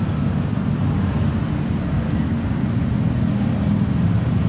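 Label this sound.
car engine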